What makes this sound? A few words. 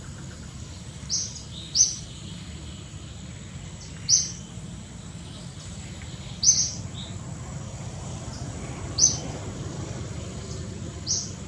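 bird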